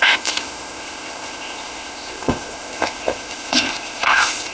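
Scissors cutting through a knit sweater: a few quick snips near the start, then single sharp clicks and short rustles of fabric as the cut piece is lifted away.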